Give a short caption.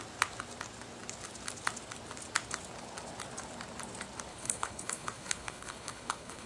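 Rabbit chewing hay.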